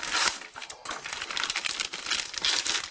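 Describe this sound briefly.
Thin clear plastic bag crinkling and rustling in quick, irregular crackles as it is handled and opened.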